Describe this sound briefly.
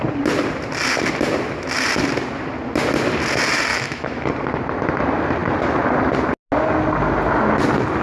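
Fireworks going off.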